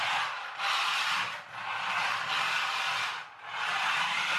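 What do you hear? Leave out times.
The small electric drive motors and plastic gearbox of a toy pickup truck converted to radio control and run on a 2S LiPo, whirring in repeated bursts with short breaks as the throttle is pulsed. Its light tyres scrabble for grip on a hard floor.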